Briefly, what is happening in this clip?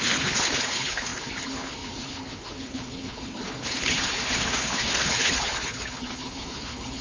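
Panasonic NA-FD10X1HRM top-load pulsator washing machine in its rinse cycle: water and clothes sloshing and swishing in the tub as the pulsator churns.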